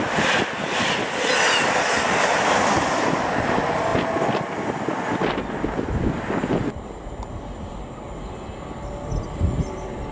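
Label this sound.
train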